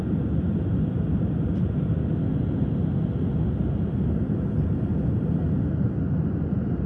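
Steady engine and airflow noise inside the passenger cabin of an Airbus A319 airliner in flight: an even, low rumble that does not change.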